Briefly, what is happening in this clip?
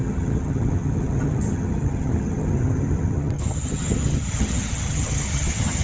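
A heavy diesel engine running with a loud, steady low drone.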